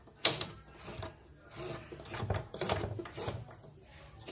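Light clicks and knocks of a portable embroidery machine's opened plastic casing and parts being handled, with one sharper click about half a second in.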